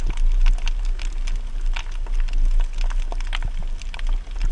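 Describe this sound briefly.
Underwater ambience: a dense crackle of small clicks over a steady low rumble.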